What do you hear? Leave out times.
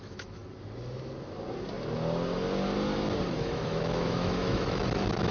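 2010 Ford Flex's twin-turbo EcoBoost V6, heard from inside the cabin, accelerating.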